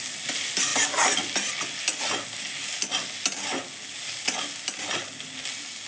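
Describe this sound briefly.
Spatula stirring vegetables frying in a kadhai, with frequent scrapes and taps against the pan over a steady sizzle of hot oil.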